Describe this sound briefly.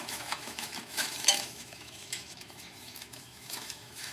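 Straps being unfastened from a paramotor's aluminium frame: scattered clicks, scrapes and rustles of strap and buckle against the tubing.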